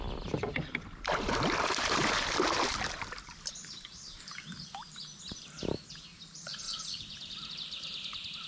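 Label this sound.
fish splashing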